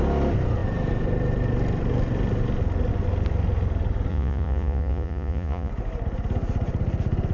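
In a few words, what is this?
motorcycle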